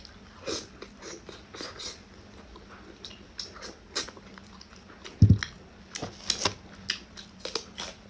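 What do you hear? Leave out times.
Close-miked eating of saucy braised meat: irregular wet chewing, lip smacks and sucking clicks.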